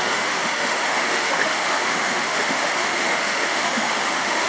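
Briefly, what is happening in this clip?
A rocky stream rushing over small cascades and a low waterfall, a steady, even splashing.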